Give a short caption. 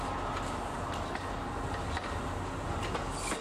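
A diesel locomotive hauling a passenger train rolls past.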